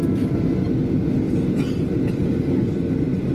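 Steady low rumble of engine and rushing air inside the cabin of a Boeing 737-900ER, beside its CFM56-7B turbofan, on landing approach.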